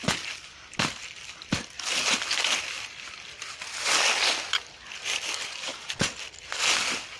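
Small shovel digging into dry leaf litter and soil: crunching and rustling of leaves, broken by about five sharp knocks as the blade strikes in.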